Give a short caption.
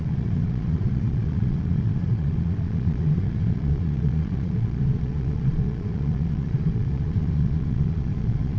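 JCB 435S wheel loader's diesel engine running steadily under load, heard from inside the cab.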